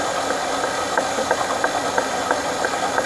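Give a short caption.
A scuba diver breathing through a regulator underwater.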